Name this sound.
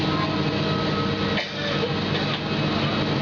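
aircraft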